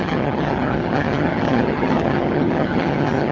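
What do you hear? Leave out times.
Inside a JR West Series 115 electric train running at steady speed: continuous rolling noise of wheels on rail with a steady hum running through it.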